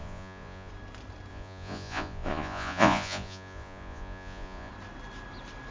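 Water sloshing and splashing in a plastic bucket as it is scooped with a plastic dipper, loudest about two and a half seconds in, over a steady low background hum.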